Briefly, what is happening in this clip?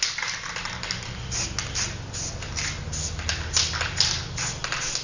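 Aerosol spray can in use.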